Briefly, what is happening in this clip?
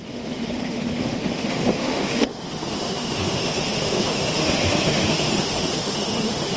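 Steady rush of heavy rain and floodwater churned up by a vehicle driving through a waterlogged road.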